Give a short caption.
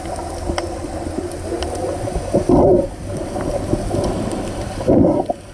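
Muffled underwater sound picked up through an action camera's waterproof housing while snorkelling.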